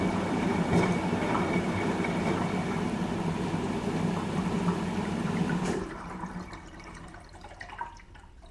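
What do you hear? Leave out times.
Front-loading washing machine running with a steady hum and a faint fixed whine.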